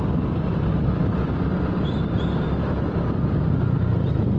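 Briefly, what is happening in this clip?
Motorcycle engine running steadily as it is ridden, over a steady rushing noise.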